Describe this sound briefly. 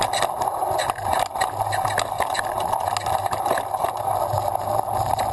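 Mountain bike descending a rough dirt trail: a steady rumble of tyres and wind with frequent knocks and rattles from bumps in the track.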